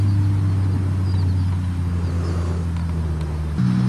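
An engine running steadily at a constant low note, stepping up slightly in pitch near the end.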